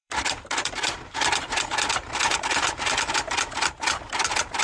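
Typewriter keys clacking in a fast, uneven run of keystrokes, several a second, starting about a third of a second in.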